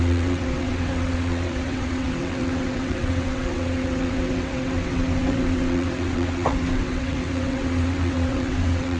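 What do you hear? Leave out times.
Electric fan running steadily: an even rush of air with a constant electric motor hum.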